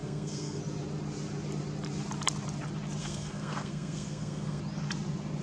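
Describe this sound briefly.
An engine running steadily with a low, even drone. A few short high chirps and sharp clicks come over it.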